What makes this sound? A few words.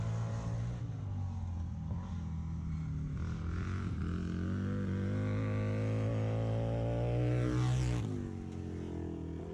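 lawn mower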